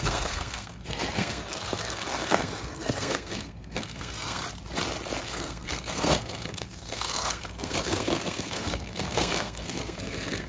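Small plastic spare-parts bags crinkling and rustling as they are handled and shuffled, on and off with short pauses.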